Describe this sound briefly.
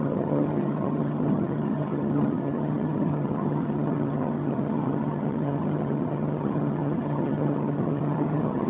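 Limited express train running at speed on the Yosan Line, heard from inside the carriage as a steady rumble of wheels on rail.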